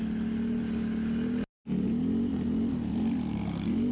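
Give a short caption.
Can-Am Renegade XMR 1000R's Rotax V-twin engine with an MPP exhaust, heard from the rider's seat. It runs at a steady cruise.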